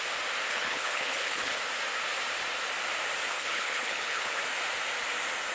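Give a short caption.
Steady steam hiss from a standing steam tank locomotive.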